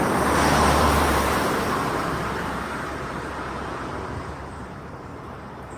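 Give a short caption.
A car passing by on the lane.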